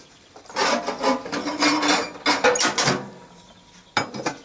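Rustling and clattering as the steel rear suspension arm of a Panhard Dyna Junior is picked up and handled, then a single sharp knock near the end as it is set down on the bench vise.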